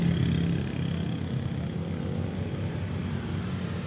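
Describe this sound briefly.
Street traffic with motorcycle engines passing.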